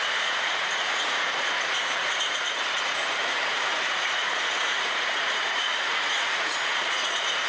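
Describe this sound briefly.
Automatic beer bottle washing machine running.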